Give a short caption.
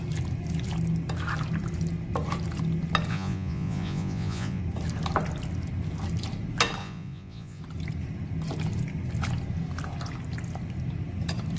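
Metal spoon stirring raw chicken pieces through a thick yogurt-and-spice marinade in a glass bowl: wet squelching, with a few sharp clicks of the spoon against the glass, over a steady low hum.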